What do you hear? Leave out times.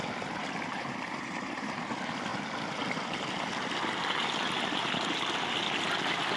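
Irrigation water gushing steadily from a wide outlet pipe and splashing onto the ground as a field is flooded.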